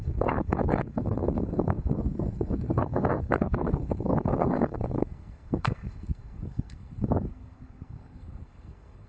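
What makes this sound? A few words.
wind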